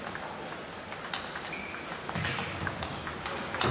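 Table tennis rally: the celluloid-type ball clicks sharply off the bats and the table in quick alternation, the hits coming faster in the second half, with a couple of low thuds near the end.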